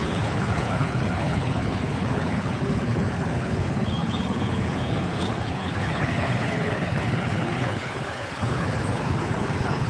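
Dense, slow street traffic, mostly motorcycles and cars running together in a steady low rumble, with voices from the crowd mixed in. The sound drops briefly about seven and a half seconds in.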